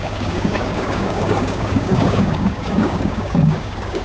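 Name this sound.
sea waves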